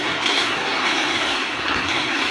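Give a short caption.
Hands squelching and turning oily raw mango pieces coated in spice powder in a steel pot while mixing mango pickle, a steady wet rustle with a few light knocks against the pot.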